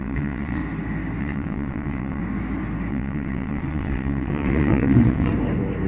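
Oxygen and fuel-gas glassworking bench torch burning with a steady rushing flame, with a louder low rumble for a moment about five seconds in.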